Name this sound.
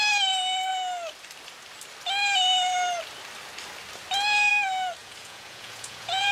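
cat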